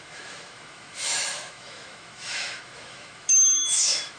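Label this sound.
breathing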